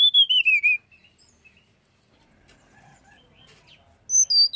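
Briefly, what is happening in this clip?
Female tledekan (Cyornis blue flycatcher) calling.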